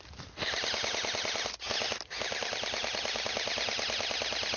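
Airsoft electric rifle (AEG), a Specna Arms EDGE SA-E06, firing long full-auto bursts: a fast, even mechanical rattle of the gearbox cycling. It starts just over half a second in and breaks off briefly twice around the two-second mark before running on.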